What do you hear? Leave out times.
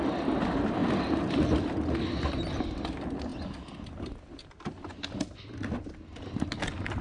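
Huffy Green Machine ride-on trike rolling over pavement.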